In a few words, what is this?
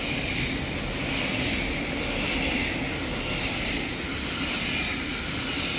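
freight train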